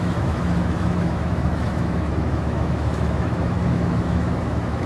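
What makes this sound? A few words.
ship engine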